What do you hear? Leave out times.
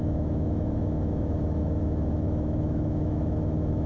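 Light aircraft's engine and propeller droning steadily, heard inside the cockpit during flight.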